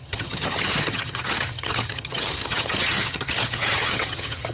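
Strip of small plastic zip-top bags of diamond painting drills crinkling as it is handled, an irregular run of rustles and crackles.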